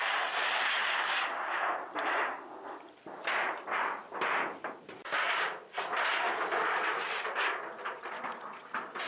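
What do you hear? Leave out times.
Thin metal sheets being handled and bent into place.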